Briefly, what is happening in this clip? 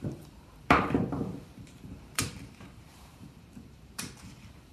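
Secateurs snipping off the loose ends of willow rods on a woven willow heart.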